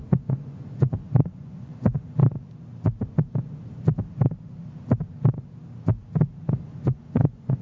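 Heartbeat sound: steady double thumps, lub-dub, about once a second, over a low steady hum.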